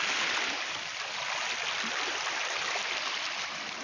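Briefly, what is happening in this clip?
Small waves lapping and washing over a pebble shore.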